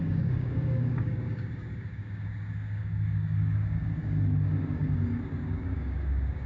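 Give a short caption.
A low background rumble that slowly swells and fades, with no clear events in it.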